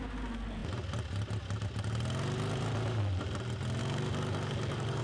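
Classic car engines running at low speed as vehicles drive slowly past. About a second in the sound changes abruptly, and an engine's pitch then rises and settles.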